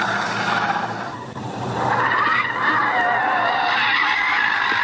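A small car's tyres squealing as it slides hard through a corner on a race track, with the engine running underneath. The squeal wavers in pitch, eases about one and a half seconds in, then comes back stronger.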